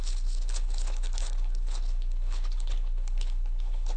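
Foil wrapper of a 2024 Topps Series 2 baseball card pack crinkling and tearing as it is ripped open by hand: a rapid, continuous run of crackles over a steady low hum.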